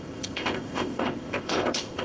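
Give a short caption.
Hand ratchet clicking in short, irregular runs with light metal knocks as 8 mm bolts on a truck door's inner panel are loosened.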